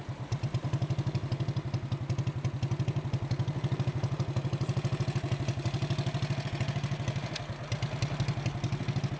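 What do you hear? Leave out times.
1968 Harley-Davidson Sprint's horizontal single-cylinder four-stroke engine idling, a fast, even train of exhaust beats at a steady pitch.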